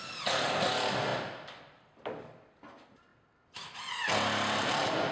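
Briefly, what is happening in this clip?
Cordless drill driving fasteners through a plasterboard sheet into the ceiling, in two runs.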